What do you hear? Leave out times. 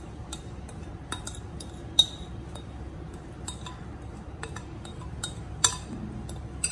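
Steel spoon clinking and scraping against glass mixing bowls while powdered biscuit is scraped out of one bowl into another: a string of light, irregular clinks.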